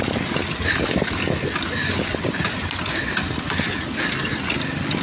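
Wind buffeting the microphone and road rumble from a bicycle riding along a paved road, with scattered small knocks and clicks from the bike.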